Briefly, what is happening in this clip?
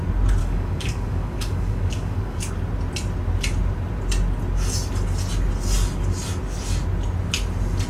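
Crispy fried chicken being bitten and chewed close to the microphone.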